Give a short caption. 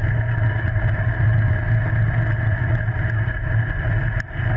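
Engine of an open off-road buggy running steadily while driving down a gravel track, picked up close to the engine, over road and wind noise. The engine pitch stays fairly even, without big revs.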